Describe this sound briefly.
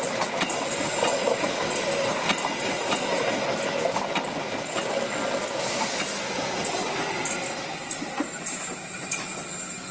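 Stainless-steel passenger coaches rolling past at speed, their wheels clicking over the rail joints.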